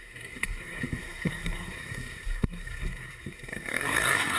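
Small motorcycle engines running, with one revving up and easing off about a second before the end, and a couple of sharp knocks earlier on.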